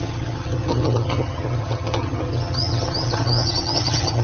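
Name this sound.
bird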